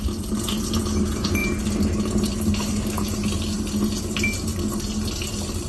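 Water running steadily from a kitchen faucet into the sink, with a faint low hum underneath.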